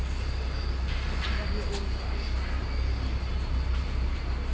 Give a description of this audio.
quick exploration of a city wc, moving in from the outside souvenir stand. a short electric blackout blocked the exit for a while.